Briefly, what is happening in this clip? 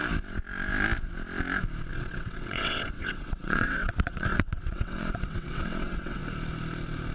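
Yamaha dirt bike's engine running under throttle on a rough dirt trail, its note swelling and easing with the throttle, heard close up from a camera mounted on the bike. Frequent short knocks, rattles and buffeting from the bike bouncing over the ground.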